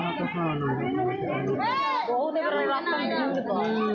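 A crowd of people talking over one another, with several voices close by and one voice rising and falling in pitch about two seconds in.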